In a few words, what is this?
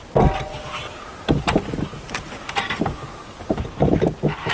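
log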